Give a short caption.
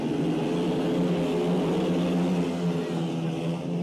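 Speedway motorcycles racing round the track, their 500cc single-cylinder engines running hard at full throttle.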